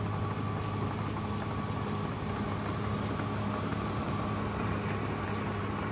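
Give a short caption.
CAT D6R XL crawler dozer's diesel engine running steadily with a constant low hum, getting gradually louder through the stretch.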